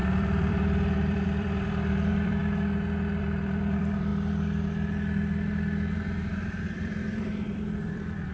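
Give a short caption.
Boat engine running steadily.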